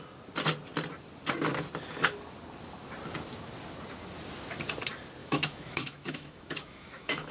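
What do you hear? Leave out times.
Irregular clicks, ticks and light rattles from hands handling wires, alligator clips and the plastic and metal parts of a stripped-down inkjet printer mechanism.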